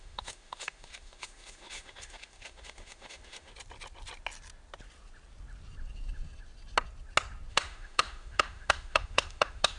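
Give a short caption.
A knife whittling wood with scattered scraping clicks.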